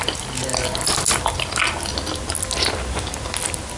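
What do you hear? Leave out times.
A person eating close to a clip-on microphone: biting and chewing saucy chicken rica-rica, with wet mouth sounds and many irregular sharp clicks and crunches.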